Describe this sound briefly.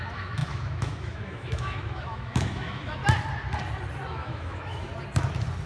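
A beach volleyball being struck by hands and forearms during a rally on an indoor sand court.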